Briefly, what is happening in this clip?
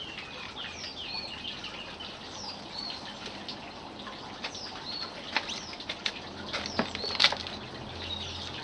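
Songbirds chirping and singing, with short repeated curved notes, over scattered clicks and rustles as bluebell bulb clumps are pulled apart and set into pots.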